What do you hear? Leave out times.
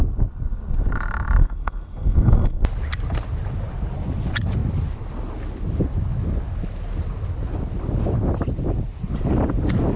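Wind buffeting the microphone on a boat at sea, with a ragged, gusting low rumble of wind and water.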